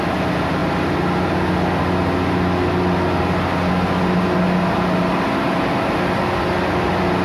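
Steady drone of running diesel machinery in a tugboat engine room: a constant low engine hum under a loud, even mechanical roar.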